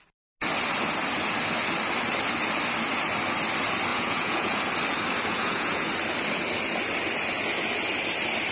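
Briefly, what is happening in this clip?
Loud, steady rush of muddy water pouring over a small concrete weir and splashing down into a gully.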